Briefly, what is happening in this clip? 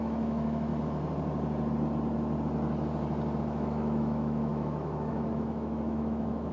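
Scania diesel engine of a Moxy MT30 concrete mixer truck running steadily at a standstill.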